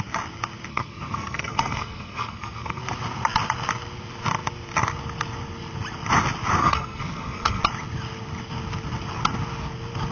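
Snowmobile towing a snow banana boat: a steady engine drone under rushing noise, broken by about eight sharp knocks.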